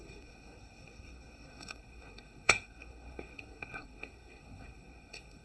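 Close-miked chewing of soft baked pasta with melted mozzarella, with small wet mouth clicks throughout. One sharp clink of the metal fork about two and a half seconds in.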